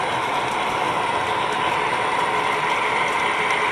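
Two MTH O-gauge model Dash 8 diesel locomotives running along the track under heavy load, hauling 22 passenger cars; their motors, gears and wheels make a steady, even running noise.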